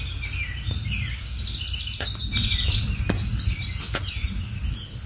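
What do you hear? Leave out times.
Several songbirds chirping and singing in quick, overlapping phrases over a faint low rumble, with a few sharp clicks.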